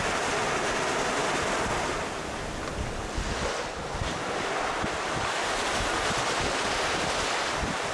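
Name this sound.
waves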